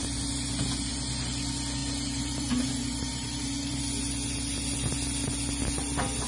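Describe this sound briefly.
Hydraulic excavator-style bucket machine running steadily on a railroad bridge deck, engine and hydraulics giving a steady hum and hiss while the bucket works an old deck timber out.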